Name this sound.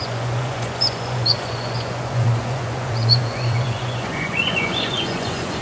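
bird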